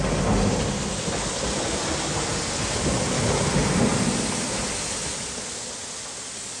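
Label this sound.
noise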